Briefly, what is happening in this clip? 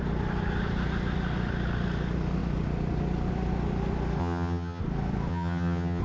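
Go-kart engine running at speed, heard from onboard the kart, its pitch rising and falling gently as it laps the track.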